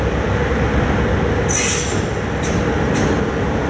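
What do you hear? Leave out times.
Passenger train hauled by an electric locomotive rolling slowly past: a steady rumble of wheels on rails with an electrical hum.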